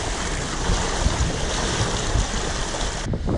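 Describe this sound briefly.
Water rushing and splashing along a wooden cutter's hull as it sails, with wind buffeting the microphone.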